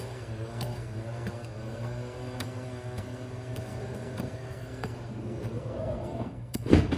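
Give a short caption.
Pick mattock and shovel digging a shallow trench in dirt and fine tree roots: repeated sharp strikes.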